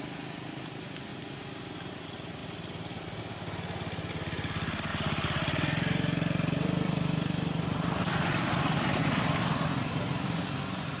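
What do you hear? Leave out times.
A motor vehicle's engine passing by.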